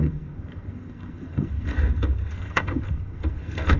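Half a dozen sharp knocks and taps from handling on a fishing boat, the loudest near the start and near the end, over a steady low rumble.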